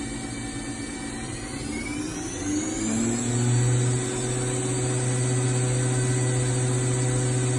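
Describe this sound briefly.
Lagun L-1000 vertical machining center's spindle running up in speed: its whine rises in several steps to a high steady pitch with a low hum under it.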